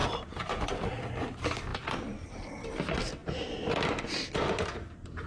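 Irregular clicks and knocks of small parts being handled as a snow blower engine's throttle linkage is worked back through its hole, with a sharper knock about four and a half seconds in.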